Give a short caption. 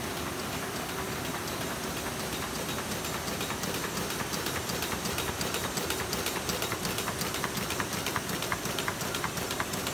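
Heidelberg Speedmaster SM52 six-colour sheetfed offset press running, a steady mechanical whir with a rapid, even clicking of the sheet feed.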